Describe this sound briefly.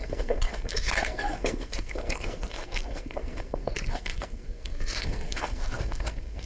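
Whole apples being bitten into and chewed: irregular crisp crunches, with several louder bites standing out.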